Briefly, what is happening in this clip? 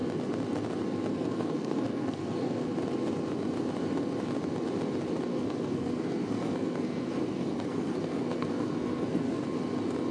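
Jet airliner's turbofan engine heard from inside the cabin beside the engine as the plane moves along the ground: a steady loud rumble.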